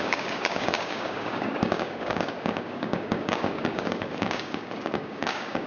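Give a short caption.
Dense, unbroken barrage of many fireworks going off at once: rockets and aerial shells bursting, with bangs and crackles overlapping continuously.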